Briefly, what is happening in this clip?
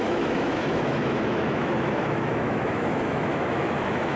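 Rolling-highway freight train, lorries on low-floor rail wagons, running steadily past: a loud, continuous rumble and rush of wheels on rail.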